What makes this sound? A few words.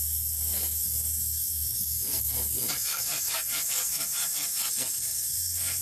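hand saw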